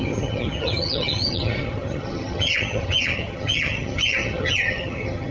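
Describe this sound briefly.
Birds calling in several separate runs of short, sharp chirps, each run a quick series of notes, over a faint steady hum.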